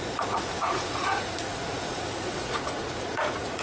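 A few light taps and clicks as a grilled sandwich is lifted out of an electric sandwich griller and set down on a plastic chopping board, the sharpest click about three and a half seconds in, over a faint steady hiss.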